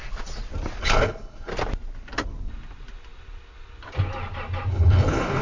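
A 2012 Case IH Magnum 340 tractor's diesel engine being started from the cab. There is a loud knock about a second in and a couple of clicks, then about four seconds in the engine starts and runs low and steady.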